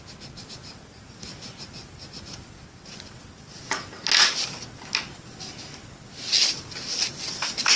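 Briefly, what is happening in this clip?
Coloured pencil scratching on paper in rapid back-and-forth strokes as a drawing is shaded in, with a few sharp knocks.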